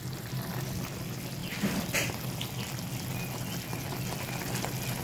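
A pan of pork steak braising in soy sauce, bubbling and sizzling faintly over a steady low hum. There is a brief knock about one and a half seconds in.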